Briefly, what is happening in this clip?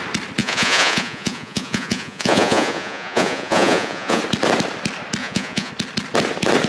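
Funke Cloud Connected 259-shot firework battery firing rapid volleys of shots.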